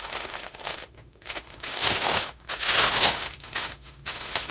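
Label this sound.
tissue paper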